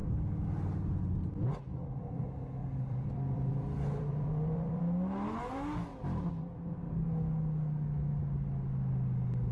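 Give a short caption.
Lamborghini Gallardo LP560-4's 5.2-litre V10 with an Armytrix aftermarket exhaust, heard from inside the cabin, pulling hard under acceleration.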